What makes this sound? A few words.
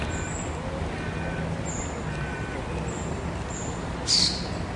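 crow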